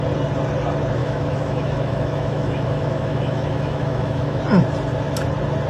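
Steady, quiet room hum with a few constant tones, like a running appliance or fan, with one brief falling-pitch sound nearly five seconds in.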